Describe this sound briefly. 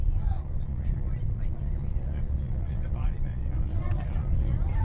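Steady low drone of a bus's engine and tyres, heard from inside the cabin as it drives along, with faint voices of passengers talking.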